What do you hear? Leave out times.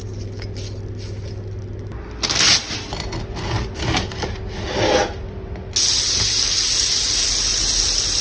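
Serrated bread knife sawing through a crusty baguette: a run of rasping strokes.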